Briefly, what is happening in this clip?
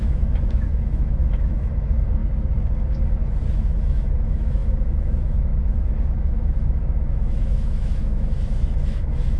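Scania S500 truck's V8 diesel engine running at low revs as the truck rolls slowly over a dirt lot, a steady low rumble.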